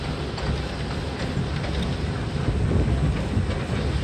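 An amusement-park miniature train ride running, heard from inside its open car: a steady low rumble with a few faint clicks.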